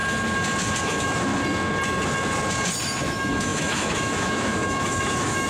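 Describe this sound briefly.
Freight train of autorack cars rolling past close by: a steady rumble and clatter of steel wheels on the rails.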